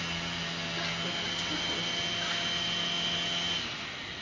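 A motor running with a steady hum, holding one low tone and a high whine, until it cuts off suddenly near the end.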